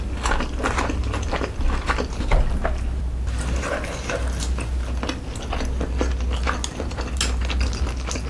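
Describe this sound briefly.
Close-miked eating sounds: biting and chewing spicy rosé braised chicken and noodles, with small crunches and chopsticks clicking against the plastic tray, over a steady low hum.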